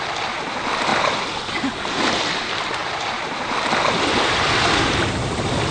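Small waves washing on a sandy beach shore, a steady wash that gently swells and eases.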